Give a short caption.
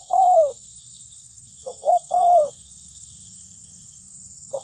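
Spotted dove cooing.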